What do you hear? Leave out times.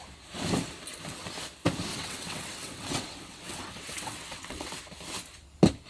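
Sleeping bag rustling as it is gathered up and stuffed into its stuff sack, with irregular handling noises and several sharp knocks.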